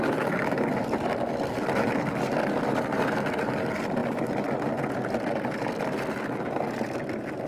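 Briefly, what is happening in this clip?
Skateboard wheels rolling steadily over rough asphalt as the board is towed behind a bicycle, a continuous rumble.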